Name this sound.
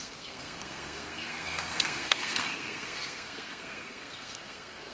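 birds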